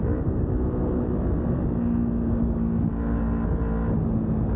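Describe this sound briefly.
Kawasaki Ninja 250R's parallel-twin engine running under way, its pitch falling and rising with the throttle through the bends, over a heavy low rush of wind on the microphone.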